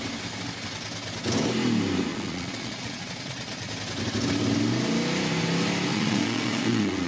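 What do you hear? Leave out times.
Ducati Monster M900 ie's air-cooled V-twin engine running and revved in repeated throttle blips, each rising and falling in pitch, with an uneven, loud misfire. The owner finds it happens when the bike is cold and wet and suspects the wiring loom to the headlight.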